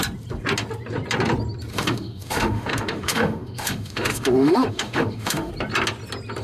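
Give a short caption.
Original-equipment 1960 Ford ratchet bumper jack being pumped by its handle.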